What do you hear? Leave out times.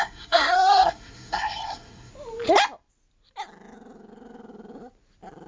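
Miniature fox terrier 'talking': a long run of wavering, rising-and-falling whines and howls mixed with rough growly grumbles and a few short, sharp yips.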